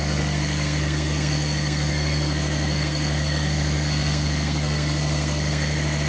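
Rebuilt Caterpillar C13 inline six-cylinder diesel engine running steadily on a test stand, held at a raised speed above idle set from an engine tester.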